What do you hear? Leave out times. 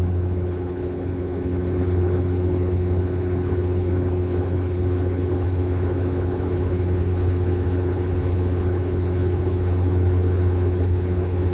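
Cabin noise of a Bombardier turboprop airliner climbing after takeoff: a steady propeller drone with a strong low hum and a few steady higher tones above it.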